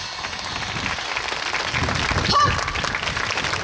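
Audience applauding, the clapping swelling over the first couple of seconds, with a call or cheer rising above it about two and a half seconds in.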